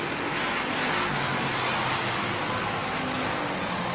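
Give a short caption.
A field of race cars running laps together: a steady, loud drone of several engines at speed, their notes overlapping.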